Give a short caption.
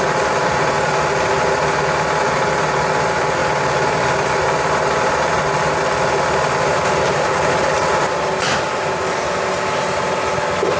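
Porst Sound BSP 10 Super 8 projector running steadily, its motor, cooling fan and film transport making an even mechanical hum.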